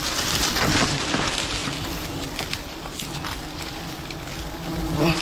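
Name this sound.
bees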